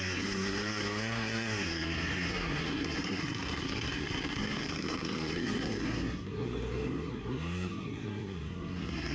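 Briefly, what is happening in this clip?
Dirt bike engine being ridden hard on a trail, its pitch repeatedly climbing as the throttle opens and dropping back between gears and corners.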